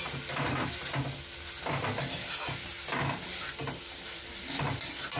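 Metal spatula scraping and stirring a thick, dry pulse-and-masala mix around a metal kadai, in strokes about every half second to second, over a light sizzle of frying.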